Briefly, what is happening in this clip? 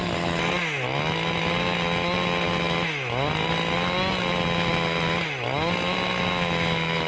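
Husqvarna 372XP two-stroke chainsaw at full throttle, ripping a rambutan log lengthwise along the grain.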